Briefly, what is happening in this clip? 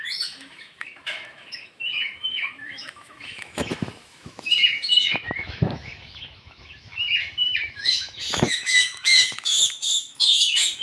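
Captive parrots (sun conures, lories and lorikeets) calling.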